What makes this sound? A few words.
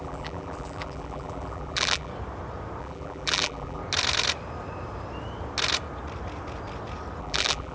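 camera shutter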